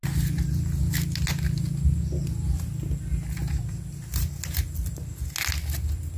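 A large knife cutting florets off a head of fresh cauliflower on a wooden board: a few crisp crunches and snaps as the blade goes through the stems. The loudest comes about one and a half seconds in and another about five and a half seconds in.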